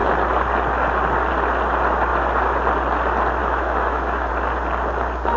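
Audience applauding, a dense, even clapping that stops near the end, over a steady low hum.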